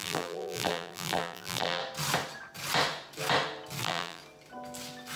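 Kitchen knife chopping cabbage: about eight chops, roughly two a second, stopping about four seconds in.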